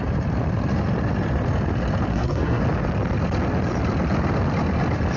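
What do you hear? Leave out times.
Self-propelled windrower mowing a swath: its engine and cutting header running steadily and loud, close by.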